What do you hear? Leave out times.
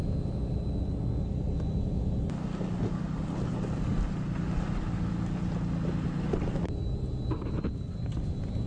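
Dodge 2500 pickup truck driving down a rough dirt trail.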